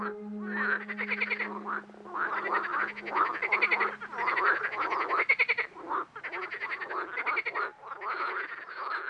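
Frogs croaking in a chorus, a rapid rattling calling in bouts of about a second with short gaps. A low steady tone runs under it and stops about halfway through.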